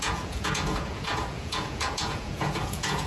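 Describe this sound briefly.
Light, irregular metal clicks and taps as a steel leg and its thumb screw are fitted against the sheet-steel body of an England's Black Bear camp wood stove, about a dozen in all.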